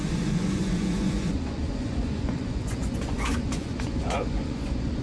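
Indoor store room tone: a steady low hum of the building's air handling. A lower hum stops about one and a half seconds in, a few brief faint sounds follow, and a man says a short "oh" near the end.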